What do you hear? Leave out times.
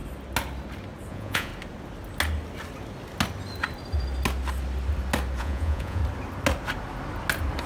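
Machete (cutlass) chopping into the husk of a dry coconut held in the hand, stripping the husk off.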